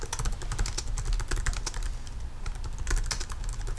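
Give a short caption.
Irregular typing on a computer keyboard, with quick runs of key clicks and short pauses, over a steady low hum.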